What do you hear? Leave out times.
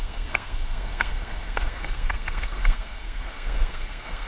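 Low rumble of wind on the microphone throughout.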